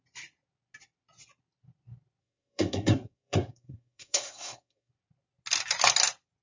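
Spatula knocking and scraping in a frying pan while stirring: scattered light clicks, with louder clatter and scraping about two and a half seconds in and again about five and a half seconds in.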